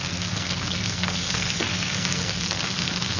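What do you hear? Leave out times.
King shrimp frying in hot oil: a steady sizzle with scattered fine crackles, over a low steady hum.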